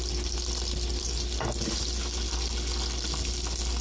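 Hot ghee and oil sizzling steadily in a nonstick frying pan as sliced onions are added, with one short knock about one and a half seconds in.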